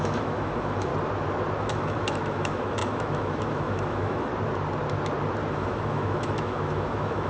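Light, irregular plastic clicks and taps of a small plastic toy hand mirror being handled, bunched about one and a half to three seconds in and again later, over a steady hiss with a low hum.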